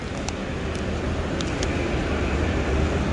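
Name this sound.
ambient noise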